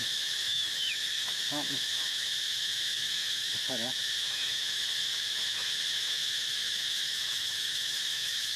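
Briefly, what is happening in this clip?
Steady insect chorus: a continuous high, even buzzing drone of insects such as cicadas or crickets.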